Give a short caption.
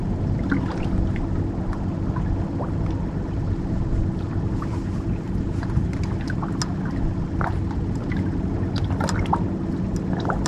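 Small waves lapping and slapping against the hull of a fishing boat, with scattered light splashes and ticks over a faint steady low hum.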